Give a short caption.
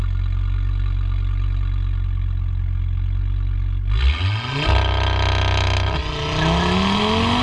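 The MTM-tuned Audi RS3 R's 2.5 TFSI five-cylinder engine, heard at the tailpipe of its MTM stainless-steel exhaust.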